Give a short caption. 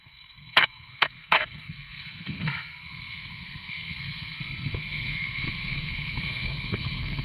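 Zipline trolley running along the steel cable.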